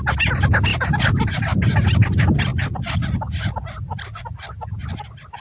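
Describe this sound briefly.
Chukar partridges calling in long runs of rapidly repeated clucking notes over a low rumble, with lulls in the calling.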